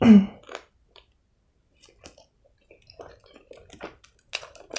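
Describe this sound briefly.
Close-miked chewing of a bread-bun hot dog: wet smacking and clicking mouth sounds, irregular throughout.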